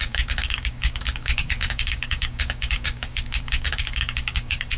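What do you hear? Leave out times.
Continuous fast typing on a TKC Portico68 Black Label mechanical keyboard with MMD Princess linear switches and Domikey Snaake Chaser double-shot ABS Cherry-profile keycaps: a steady stream of keystrokes in quick succession.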